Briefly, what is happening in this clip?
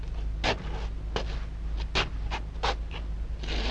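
Short, irregular scratching sounds, about a dozen.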